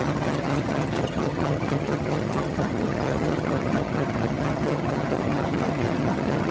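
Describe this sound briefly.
Stone jaw crusher running and crushing rock: a loud, steady rumble packed with rapid knocks and rattles.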